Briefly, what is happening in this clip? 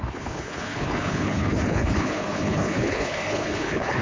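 Motorboat engine running with the boat under way at speed, its steady tones over a low rumble.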